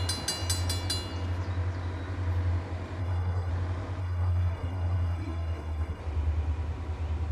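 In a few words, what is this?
crossing bell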